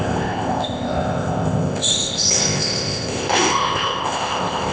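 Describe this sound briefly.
Badminton rally.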